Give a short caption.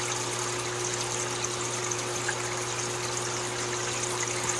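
Running aquarium: a steady trickle of circulating water under a constant low motor hum, unchanging throughout.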